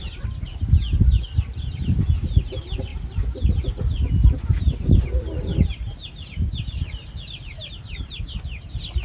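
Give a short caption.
Chickens clucking over a steady stream of quick, high, falling chirps, with rustling and low bumps from a rooster being handled and held by its wings.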